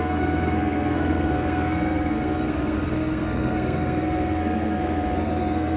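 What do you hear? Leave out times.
Air compressor of the SNCF BB 7200-class electric locomotive BB 7350 running steadily, a continuous loud drone with several constant hum tones.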